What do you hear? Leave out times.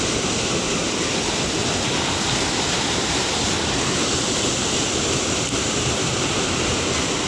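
Creek water rushing and churning as it pours into a concrete channel, a steady, even wash of noise.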